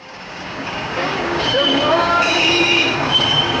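City street ambience fading in over the first second or so: steady traffic noise with voices mixed in and a few faint, steady high tones.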